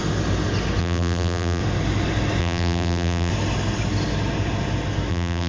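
Steady outdoor background noise with a low hum and a few faint bird chirps.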